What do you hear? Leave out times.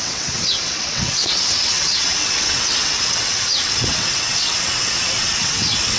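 Steam locomotive standing in steam, hissing steadily.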